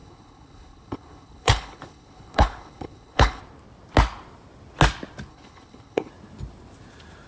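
Hatchet chopping into a short log of firewood to split it: five sharp strikes about a second apart, followed by two lighter knocks.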